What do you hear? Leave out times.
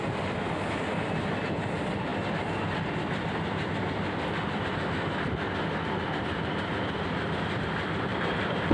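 Steady running noise of a moving train heard from inside the carriage, wheels rolling on the rails.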